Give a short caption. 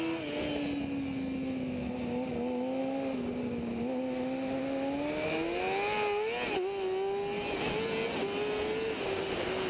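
Sport motorcycle engine heard from the rider's helmet, its revs falling and rising again and again as the bike slows for corners and accelerates out, over a constant rush of wind and road noise.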